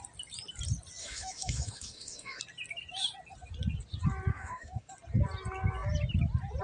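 Goats bleating, about three calls from about four seconds in, one of them long, with small birds chirping in the first half.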